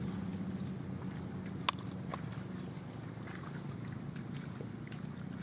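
A steady low motor drone, with a single sharp click about one and a half seconds in.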